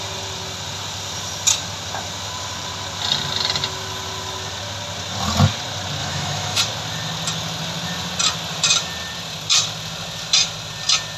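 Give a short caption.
Hydraulic excavator's diesel engine running steadily while it digs, with scattered metallic clanks and knocks from the bucket and machinery.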